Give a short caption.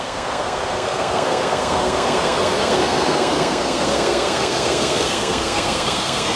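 Container freight train hauled by an electric locomotive passing close by, its wagon wheels clattering over the rail joints.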